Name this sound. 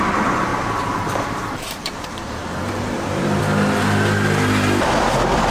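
rooster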